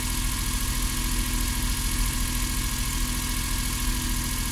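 Suzuki Every DA62V van's three-cylinder kei engine idling steadily, heard from inside the cabin. It was just started on a battery left unused for four months, without the jump starter.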